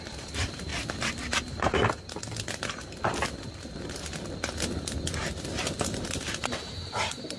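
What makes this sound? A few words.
rooster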